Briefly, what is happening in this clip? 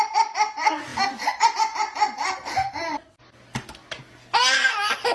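Baby laughing in quick, repeated bursts.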